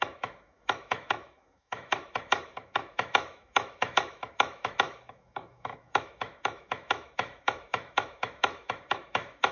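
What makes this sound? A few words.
taps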